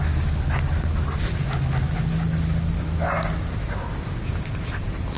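Doodle puppies at play: faint panting and scuffling, with one short louder noisy burst a little over two and a half seconds in and a few small clicks near the end, over a steady low hum.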